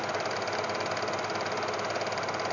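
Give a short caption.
Super 8 film projector running, its mechanism making a steady, fast, even clatter.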